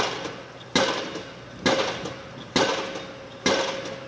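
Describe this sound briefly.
Piling rig's hammer driving a pile into the ground.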